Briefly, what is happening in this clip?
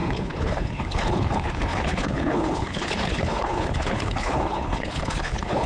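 Mountain bike descending a dirt forest singletrack: a continuous rumble of tyres over earth, roots and stones, with rapid irregular knocks and rattles from the bike.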